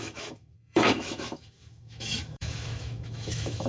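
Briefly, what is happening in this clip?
Meat cleaver chopping through roast chicken on a wooden chopping board: three hard chops with a few lighter knocks between them.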